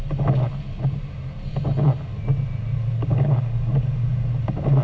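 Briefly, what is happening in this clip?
A car driving on a wet road, heard from inside the cabin: a steady engine and tyre drone.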